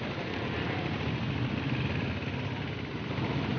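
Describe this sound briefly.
City street traffic: a steady, rough low rumble of vehicle engines and road noise.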